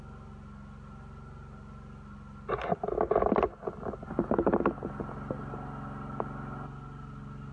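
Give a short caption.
Steady mechanical hum with a few held tones throughout.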